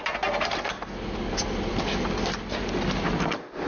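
Sliding-door head filler being rotated by hand into the header track. A quick run of light clicks and taps is followed by scattered ticks, then one sharper click near the end as the filler snaps into place.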